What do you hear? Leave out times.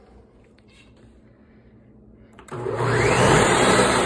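Ninja countertop blender running an automatic program, puréeing boiled chickpeas, garlic, lemon and olive oil into hummus. After two sharp clicks.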